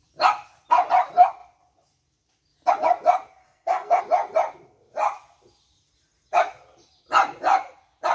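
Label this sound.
puppy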